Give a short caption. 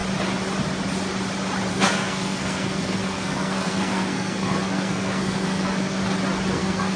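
Steady mechanical hum from the pallet inverter, broken by occasional metal knocks and clanks as its clamp plates release the load and the top plate rises.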